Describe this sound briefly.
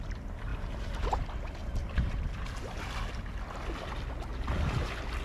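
Legs wading and splashing through shallow muddy pond water in irregular sloshes, with wind rumbling on the microphone.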